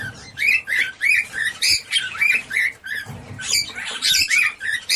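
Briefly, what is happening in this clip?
Cockatiels chirping and squawking in a dense, continuous stream of short calls.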